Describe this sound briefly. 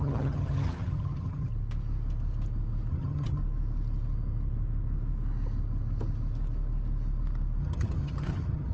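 A fishing boat's engine running steadily as a loud, even low drone.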